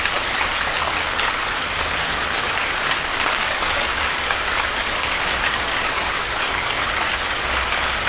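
Steady rain falling: an even soft hiss scattered with sharp drop ticks, over a low rumble.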